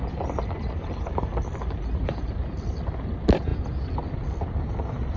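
Car driving slowly along a rough road, heard from inside: a steady low rumble of road and engine noise with scattered small clicks and one sharp knock about three seconds in.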